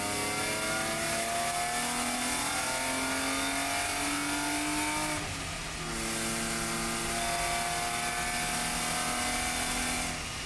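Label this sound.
race car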